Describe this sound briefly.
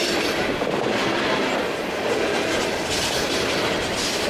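Freight train hopper cars rolling past: a steady rumble and clatter of steel wheels on rail.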